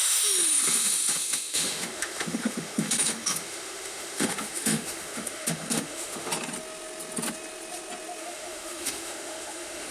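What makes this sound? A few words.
angle grinder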